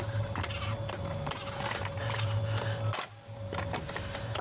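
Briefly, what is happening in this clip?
Irregular metallic clicks and knocks from a hydraulic floor jack being worked as its saddle is raised against the car's crossmember, over a low steady hum.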